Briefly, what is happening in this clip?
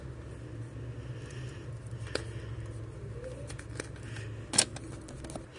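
Plastic action figure being handled: light rubbing and small scattered clicks of its plastic parts.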